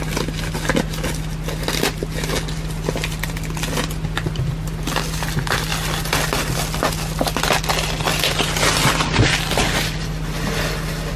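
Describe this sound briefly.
Clear plastic shrink wrap crinkling and tearing as it is peeled off a CD album by hand, in bursts, with scattered sharp clicks from handling the album case.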